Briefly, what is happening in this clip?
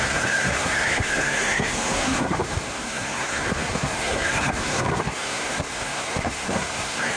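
Hurricane-force wind and driving rain, gusting against the microphone as a loud, steady rush.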